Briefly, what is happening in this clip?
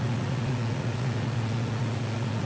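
Reef aquarium pumps and equipment running: a steady low electrical hum over a constant hiss.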